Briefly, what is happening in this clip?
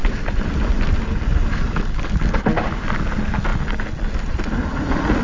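Mountain bike rolling fast down a dirt trail: steady tyre and ride noise with the bike rattling and knocking over bumps.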